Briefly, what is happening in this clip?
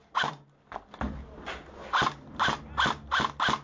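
Airsoft rifle firing single shots in sharp clicks.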